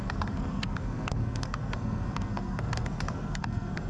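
Steady low machinery drone with many irregular sharp clicks and ticks over it.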